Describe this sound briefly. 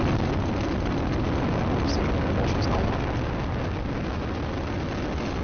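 Falcon 9 rocket's nine Merlin 1D engines at liftoff.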